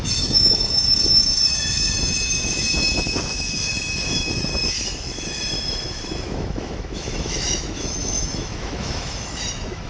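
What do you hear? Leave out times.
Empty autorack freight cars rolling slowly past with steel wheels squealing: several high tones at once over a low rumble.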